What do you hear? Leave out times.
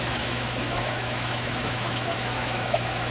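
Steady hiss of running water over a low, even hum, with a couple of soft knocks as fresh squid is handled on a wooden board.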